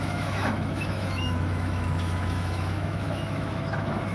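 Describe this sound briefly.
Hitachi UH083 long-arm excavator's diesel engine running steadily under working load, with scattered short knocks as the bucket and arm work.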